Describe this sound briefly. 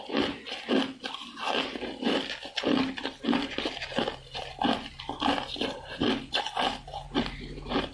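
Someone biting and chewing chunks of frozen ice close to the microphone.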